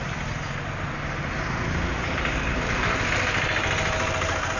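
Street traffic with a motor vehicle engine running steadily, swelling louder about two to four seconds in as it comes close.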